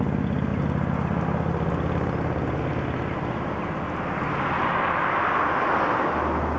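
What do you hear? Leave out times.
Road traffic.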